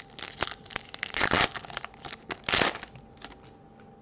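Foil wrapper of a 2018 Topps Chrome baseball card pack crinkling and tearing open by hand, with two loudest rips about a second and a half and nearly three seconds in.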